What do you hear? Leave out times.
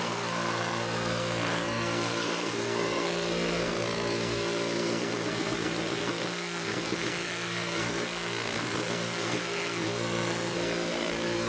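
Makita 40V XGT JV001G barrel-grip cordless jigsaw sawing through a thick timber block.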